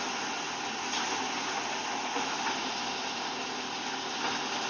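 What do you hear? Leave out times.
Hydraulic chopped-hay bagging baler running: its electric motor and hydraulic pump give a steady hum, with occasional light knocks.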